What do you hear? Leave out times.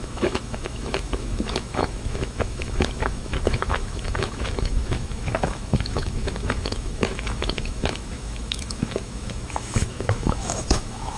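Close-miked crunching and chewing of white-chocolate-coated dried strawberries: many small crisp crackles.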